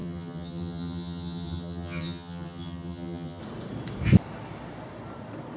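A small songbird singing rapid runs of repeated high chirps and trills, with one sharp snap about four and a half seconds in as the wire cutters strip the insulation off a cable end.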